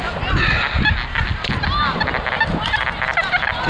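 XP Deus metal detector giving a run of short, warbling, broken tones as the coil sweeps the ground: the jumbled signal of a junky-sounding target.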